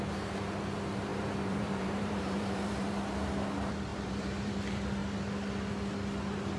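A steady low mechanical hum, one constant droning tone with a fainter one above it, over a bed of noise.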